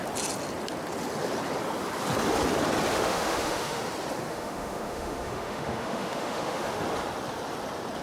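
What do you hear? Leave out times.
Ocean surf washing onto a sandy beach, swelling and easing as waves break.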